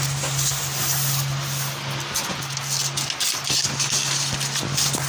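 Sheets of lined notebook paper rustling and crinkling as a hand grabs and handles them, in irregular crackles, over a steady low hum.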